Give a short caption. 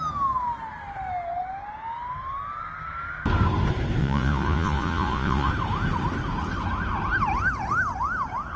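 Emergency vehicle sirens, fire engines among them, sounding on an emergency run. Several sirens take turns, switching between a fast warbling yelp and a slow rising-and-falling wail.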